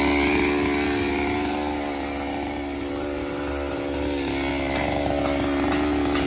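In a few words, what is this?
chainsaw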